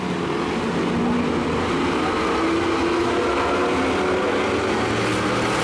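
Stock car engines running on the track, a steady, loud drone of several race cars with their engine notes layered over one another.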